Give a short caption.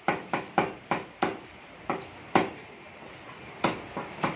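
Meat cleaver chopping raw skinless chicken on a thick wooden log chopping block.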